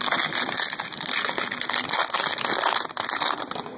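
Foil booster-pack wrappers crinkling as trading cards are handled, a rapid irregular string of crackles that dies away shortly before the end.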